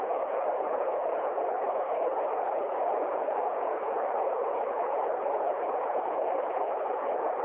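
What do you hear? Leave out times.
Small stream rushing steadily over rocks: an even, unchanging rush of water with no separate splashes or other events.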